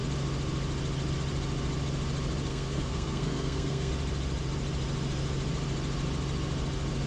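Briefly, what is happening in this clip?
Helicopter in flight: loud, steady engine and rotor noise with a strong low hum and a few held higher tones, unchanging throughout.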